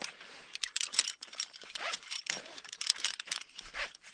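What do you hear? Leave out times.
Irregular crunching and scraping in snow with rustling of clothing and gear, from a climber moving on a steep snow slope.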